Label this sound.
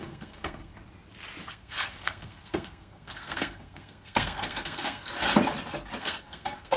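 kitchenware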